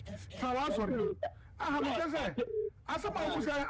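Speech: a person talking in short phrases with brief pauses.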